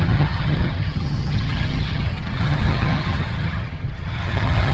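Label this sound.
skiing wind noise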